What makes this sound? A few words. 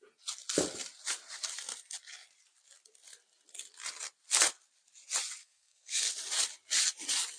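cling film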